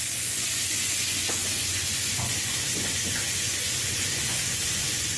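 Food frying in a wok on a lit gas burner: a steady sizzle, with a couple of faint knocks about one and a half and two and a half seconds in.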